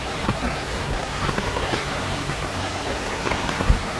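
Steady hiss with irregular faint crackles and pops, the surface noise of an old film soundtrack, with one louder low pop near the end.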